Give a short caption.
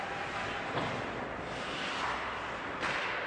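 Ice hockey play around the net: skates scraping on the ice under the hollow rink noise.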